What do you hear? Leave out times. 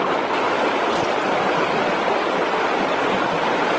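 Loud, steady rush of river water over rapids.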